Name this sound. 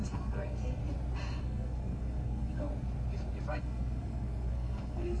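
truck engine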